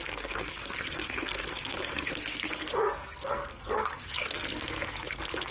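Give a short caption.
Water pouring and trickling.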